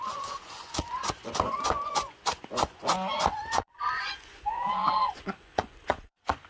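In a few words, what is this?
goose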